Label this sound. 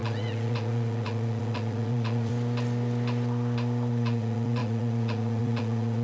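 ticking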